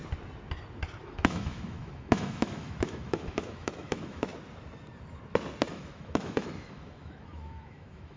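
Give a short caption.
Aerial fireworks display: a dense run of rapid pops and crackling bursts.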